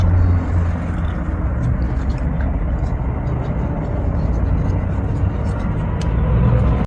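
Steady low background rumble with faint scattered rustles and ticks, cutting off abruptly to silence about six and a half seconds in.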